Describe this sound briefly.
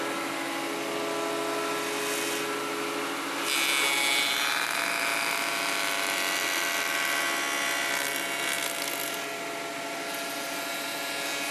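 MARTIN spindle moulder running with a steady whine, its milling head cutting a curved chair back leg that is guided by a template against the collar.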